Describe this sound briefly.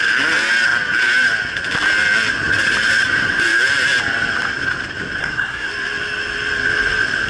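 2010 Husqvarna WR300 two-stroke dirt bike engine running hard along a dirt trail, its revs rising and falling through gears and corners.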